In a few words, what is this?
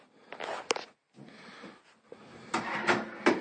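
handling noise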